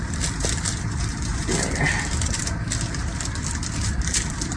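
Rustling and light clicking of a puffy zippered pouch being handled, with one sharper click a little after four seconds in.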